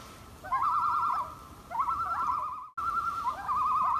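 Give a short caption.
Common loon tremolo calls.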